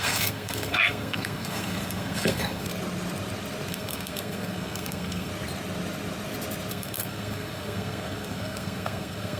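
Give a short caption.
Hand-cranked coil winding jig whirring in four short spells of cranking.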